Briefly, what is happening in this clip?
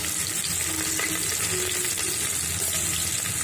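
Chopped onions frying in hot oil with cumin and coriander seeds in an aluminium pot: a steady sizzling hiss with a few faint clicks.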